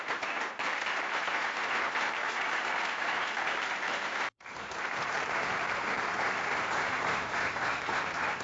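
Two rounds of audience applause: a crowd's sustained applause cuts off about halfway through, and after a brief silence a second audience's applause starts up and carries on.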